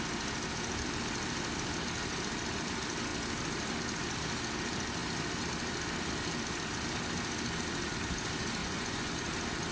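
Car engine idling steadily while its ignition timing is checked with a timing light.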